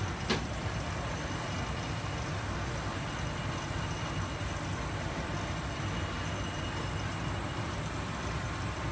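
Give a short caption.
Commercial refrigerator's condensing unit running, its compressor and condenser fan giving a loud, steady hum that is heaviest in the low end.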